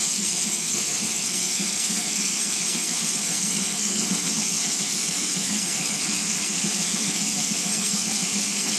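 Stack of galvanised steel test sieves (12.5 mm over 10 mm) shaken by hand with road aggregate inside: the stones rattle continuously against the wire mesh and metal pans. The sieving makes a dense, even, hiss-like rattle that cuts off suddenly at the end.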